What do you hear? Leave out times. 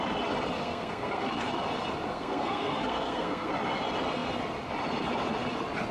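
Freight train container flat wagons rolling past at speed: a steady rumble of steel wheels on rail with occasional clicks over the rail joints.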